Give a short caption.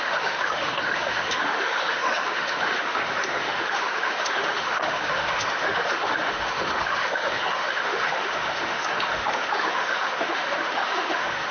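Shallow river flowing over rocks, a steady rushing of water, with a few sharp clicks standing out above it now and then.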